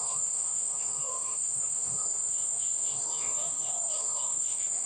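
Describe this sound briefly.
Birds calling and chirping.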